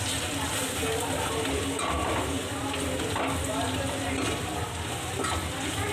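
Onion, green chilli, ginger-garlic paste and ground spices frying in oil in a stainless steel kadhai with a steady sizzle, while a steel spoon stirs them, scraping and knocking against the pan. A few strokes stand out, the loudest a little over one and a half seconds in.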